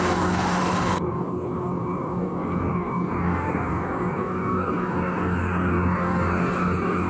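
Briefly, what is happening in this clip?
Rice combine harvester's diesel engine running steadily under load while it cuts, with a steady hum.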